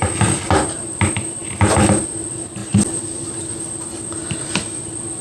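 A glass serving bowl knocking against a plate several times as gravy is tipped out of it, with a last, firmer knock about two and a half seconds in as it is set down. After that come only faint soft sounds of fingers mixing rice.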